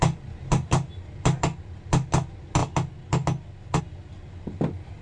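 Ceiling fan motor's back cover being tapped down over its new ball bearing with a small hammer: about fifteen sharp taps, mostly in quick pairs, until about four and a half seconds in. The cover is a tight fit and is being driven until it seats.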